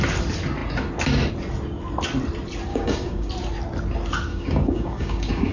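A person eating rice and chicken curry by hand from a metal plate: faint wet squishing as the rice is mixed, and chewing. Scattered light clicks run through it, with one sharper click about a second in.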